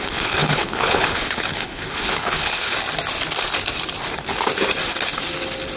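A ferret burrowing in a cereal box: the plastic liner bag crinkles and the dry cereal flakes crunch and rustle in irregular scrabbles as it digs in.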